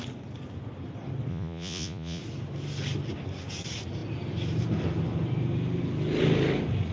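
Low engine hum of a passing motor vehicle, growing louder and loudest about six and a half seconds in, with a few faint short rustles earlier on.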